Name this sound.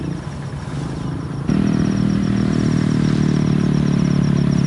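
engine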